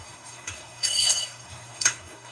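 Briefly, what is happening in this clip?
Ladle clinking and scraping in a stainless steel pot of cooked shrimp.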